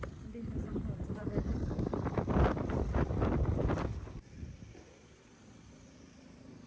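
Wind buffeting the camera's microphone: a loud, gusty low rumble that cuts off suddenly about two-thirds of the way through, leaving a quiet street background.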